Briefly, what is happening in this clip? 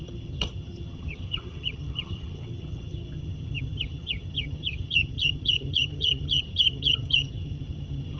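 Duckling peeping: short, high, falling peeps scattered here and there.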